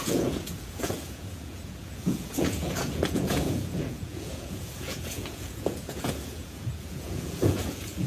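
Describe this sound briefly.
Handling of a cotton lunge line as it is fed through the metal rings of a miniature pony's harness surcingle: soft rustling of the line with scattered light clicks and clinks of the fittings.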